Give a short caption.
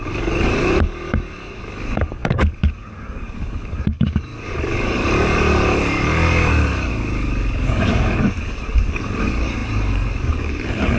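Dirt bike engine running as it rides over a rough, muddy trail.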